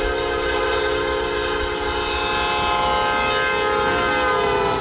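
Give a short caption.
Canadian National GE ES44DC diesel locomotive sounding its air horn in the grade-crossing pattern, long, long, short, long, over the steady rumble of the approaching train.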